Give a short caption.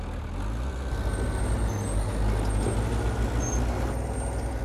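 Heavy diesel engine of earthmoving machinery running under varying load. Its pitch dips and recovers several times.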